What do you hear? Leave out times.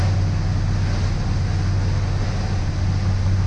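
Motor cruiser underway at speed: a steady low engine drone with an even rush of water and wind over the hull, unchanging throughout.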